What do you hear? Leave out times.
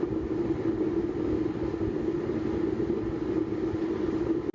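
Small waste-oil stove built from a fire-extinguisher shell, burning on forced air from a blower pipe: a steady roar of flame and blower with a strong low hum.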